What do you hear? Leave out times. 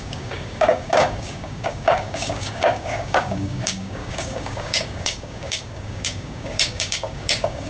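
Hard plastic pressure-washer parts being handled and fitted together.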